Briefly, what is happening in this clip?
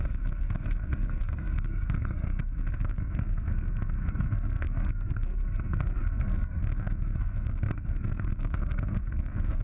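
Polaris 900 side-by-side running steadily along a dirt road, its engine drone heard from a camera mounted on the hood, mixed with wind rush and rumble from the rough track.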